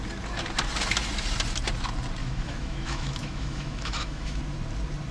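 Low, steady rumble of a car, with several short hissy noises on top.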